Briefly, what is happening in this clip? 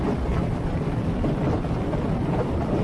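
Loud, steady noise of a UH-60 Black Hawk helicopter hovering low overhead, its rotor downwash buffeting the microphone.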